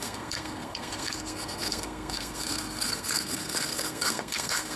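Fingers handling a car engine-control module's circuit board, making small irregular clicks and light scratches against the board and its chips.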